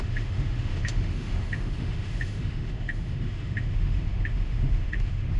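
A Tesla's turn-signal indicator ticking about every two-thirds of a second inside the cabin, over the steady low rumble of the car on the wet road in heavy rain.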